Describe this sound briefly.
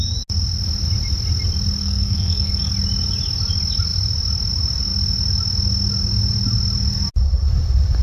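Steady high-pitched drone of an evening insect chorus.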